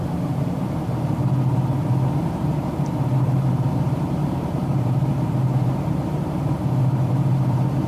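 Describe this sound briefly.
Steady road drone inside a car cruising on the highway.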